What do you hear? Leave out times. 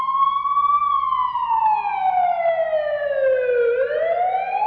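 Police siren wailing.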